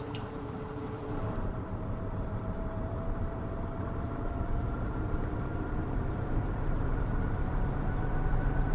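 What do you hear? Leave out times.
LG TR14WK1 top-load washing machine's drum speeding up in the spin cycle: a motor whine rising slowly in pitch while the sound grows steadily louder, with dripping and splashing water for the first two-thirds.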